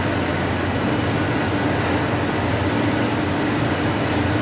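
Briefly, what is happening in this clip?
Steady machine hum with a low drone and a faint higher steady tone, unchanging throughout.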